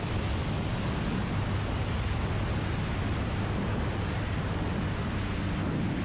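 Wind rushing over the microphone of a wing-mounted action camera on a radio-controlled Texan model plane during a fast dive and low pass, a steady, loud rushing noise that covers the engine.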